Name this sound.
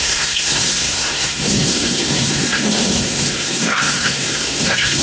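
water tap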